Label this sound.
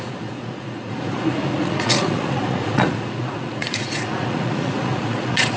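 spoon on glass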